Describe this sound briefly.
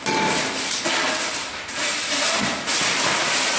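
Plastic wrapping and cardboard rustling, with repeated clacks and knocks of rigid plastic vacuum-cleaner extension tubes and fittings being handled and unpacked.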